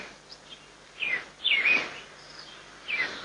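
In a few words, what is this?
bird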